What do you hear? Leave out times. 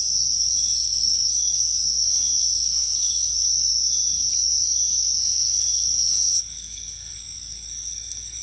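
Night insect chorus.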